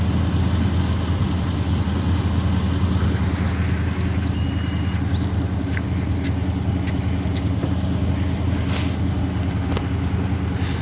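A steady low rumble throughout, with a few faint, short high chirps about three to five seconds in.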